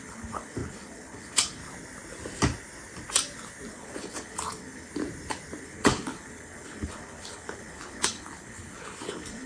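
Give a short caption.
Close-miked eating sounds: a metal spoon clinking and scraping in a ceramic bowl of chatpate, along with mouth clicks. They come as scattered, irregular sharp clicks.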